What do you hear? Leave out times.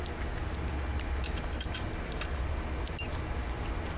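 Scattered sharp clicks of chopsticks and a metal spoon against a ceramic rice bowl and a glass tabletop.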